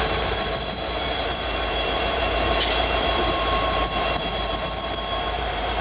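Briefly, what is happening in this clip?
Two EMD GP60 diesel locomotives running slowly past with their wheels squealing in several steady high tones, the flange squeal of the train taking the curve of a wye.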